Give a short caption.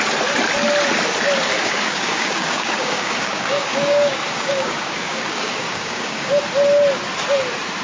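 Stream running steadily below.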